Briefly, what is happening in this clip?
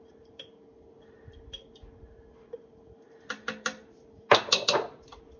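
A spoon tapping and scraping inside an upturned glass jar of marinara, knocking the sauce out into an Instant Pot.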